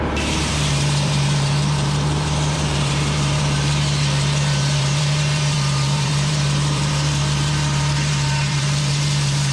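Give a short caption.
GM 4-71 two-stroke diesel engine driving a Frick sawmill's large circular saw. It runs steadily.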